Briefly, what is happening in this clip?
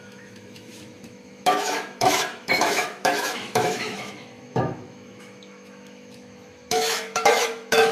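Steel ladle scraping and clinking against a steel pan and small steel serving bowls as butter chicken gravy is spooned out, in three runs of rapid clinks with short pauses between, over a faint steady hum.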